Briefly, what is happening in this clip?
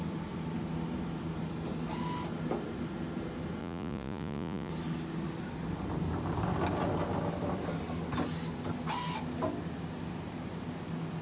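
Takamaz XL100 CNC lathe running: a steady mechanical hum, with several short noisy bursts and two sharp clicks as the turret and slides move.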